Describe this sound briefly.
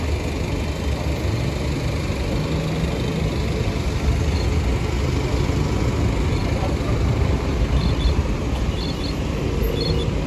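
City street traffic.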